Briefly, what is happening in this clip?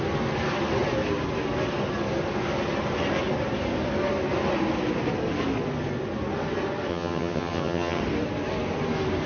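A field of 410 sprint cars racing, their methanol-burning 410 cubic inch V8s at full throttle, several engines overlapping in a continuous loud run that swells and fades as the cars come past and go down the straights.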